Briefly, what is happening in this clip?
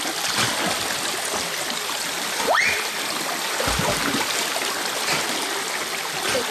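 Shallow creek water running steadily over rock, with light splashes.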